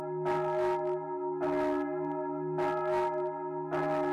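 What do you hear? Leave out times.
Large church bell ringing at close range, very loud.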